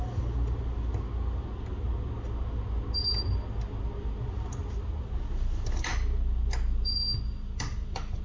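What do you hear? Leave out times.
Light, irregular clicks and taps of small repair tools and parts during smartphone disassembly, over a steady low hum.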